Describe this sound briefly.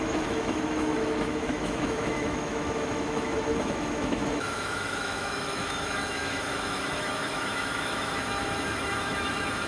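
NS Class 186 (Bombardier TRAXX) electric locomotive on the move, its traction equipment giving off several steady whining tones; one tone rises in pitch as it gathers speed.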